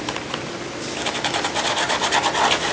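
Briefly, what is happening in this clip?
Stencil brush scrubbing and dabbing paint through a stencil onto journal paper: faint, quick, repeated scratchy strokes.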